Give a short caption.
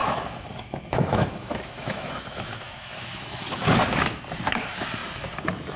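Vinyl siding panel being slid in under a window and pressed against the wall by hand: irregular plastic clicks and knocks with scraping and rustling between them.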